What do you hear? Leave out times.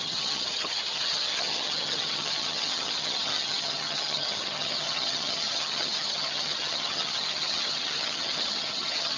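Steady summer rain falling on forest leaves and a wooden boardwalk: a continuous even hiss with a strong high-pitched band, unchanging throughout.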